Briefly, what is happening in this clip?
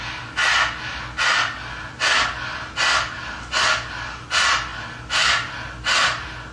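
A woman doing a kundalini yoga breathing exercise, breathing forcefully through a wide-open mouth in a steady rhythm.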